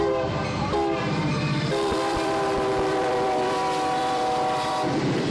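Locomotive air horn sounding a chord of several notes in two short blasts and then one long blast of about three seconds. It cuts off about four and a half seconds in, and the rushing noise of the train passing close by takes over.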